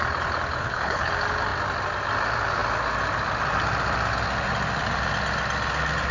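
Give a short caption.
Scania R164 tipper truck's 16-litre V8 diesel engine running as the truck drives slowly around.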